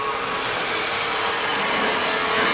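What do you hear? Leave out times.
Motorised retractable car-garage canopy extending: a drive motor runs with a steady hum while the fabric sections and aluminium arches rub and scrape as they unfold.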